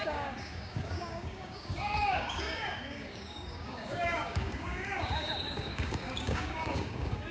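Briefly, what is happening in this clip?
Basketball game on a hardwood gym floor: a ball bouncing and thumping amid players' and onlookers' voices calling out.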